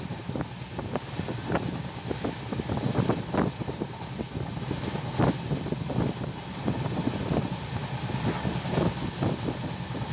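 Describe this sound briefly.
Passenger train coach running at speed, heard through an open window: a steady rumble of wheels on rails with frequent sharp, irregular clacks, and rushing wind.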